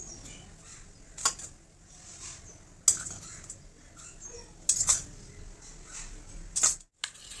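Steel spoon clinking and scraping against a stainless steel plate and a glass bowl as food is served: about five sharp clinks spread out, with light scraping between them.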